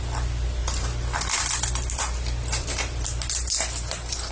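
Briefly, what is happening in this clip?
Crinkling and tearing of plastic shrink wrap being peeled off a plastic toy capsule, a dense run of crackles for most of the first two-thirds. After a short lull come sparser clicks of plastic being handled.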